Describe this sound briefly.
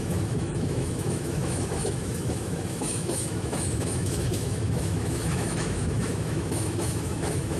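Express passenger train running steadily, its wheels rumbling with a continual clickety-clack of clicks over the rail joints, heard from inside a coach at the window.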